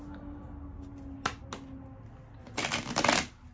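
A deck of tarot cards being shuffled: a couple of light card clicks, then a short, loud burst of rapid shuffling about two and a half seconds in.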